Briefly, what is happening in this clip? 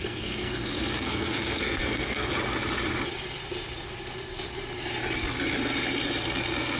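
Home drum coffee roaster running mid-roast.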